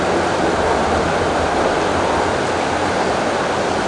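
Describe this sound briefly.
Shallow stream running over stones, a steady rush of water broken by three brief dips.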